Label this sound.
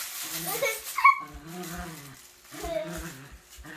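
dog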